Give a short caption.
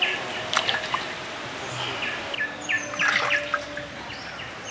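Wild birds calling.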